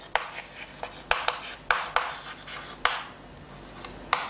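Chalk writing on a chalkboard: a series of sharp taps as the chalk strikes the board, each followed by a short scratchy stroke.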